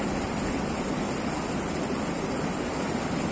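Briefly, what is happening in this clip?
Fast, muddy stream rushing through rapids: a steady, unbroken wash of turbulent water.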